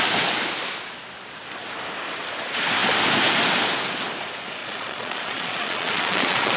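Small lake waves breaking and washing up a sandy beach, the surf swelling and easing twice.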